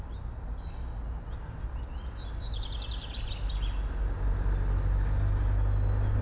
all the mornings of the ... - may 3 2013 fri
Maribor, Slovenia